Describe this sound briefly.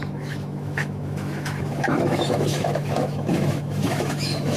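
Rigid clear plastic roofing sheet being handled and slid into place on a metal roof frame.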